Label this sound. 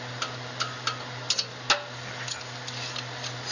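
exhaust pipe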